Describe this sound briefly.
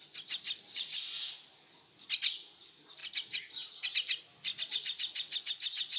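Young myna chick giving harsh begging calls for food.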